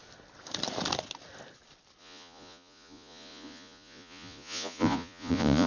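A wet fishing keepnet rustling and dripping as it is handled, then a run of knocks and thuds near the end as the fish are tipped out and flap in a bucket.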